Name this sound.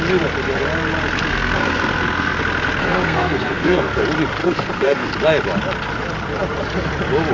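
engine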